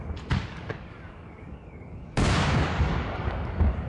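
Daytime aerial fireworks shells exploding: a sharp bang about half a second in, then a much louder report just past the midpoint whose rumble and echo fade slowly, and another bang near the end, with a faint wavering whistle between the bursts.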